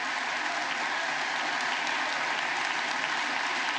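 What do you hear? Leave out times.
Large audience applauding steadily, a sustained round of clapping that neither builds nor fades.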